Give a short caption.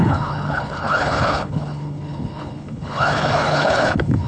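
Radio-controlled model golf cart driving up a dirt mound: its motor and gears whine steadily.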